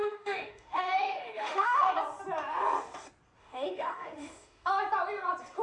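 Speech only: several women's voices talking.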